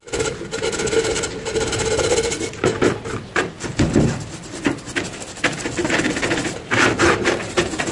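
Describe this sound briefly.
Crusty black coating being scraped and chipped off a rusty metal fan part with a hand tool.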